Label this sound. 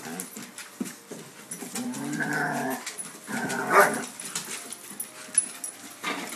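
dog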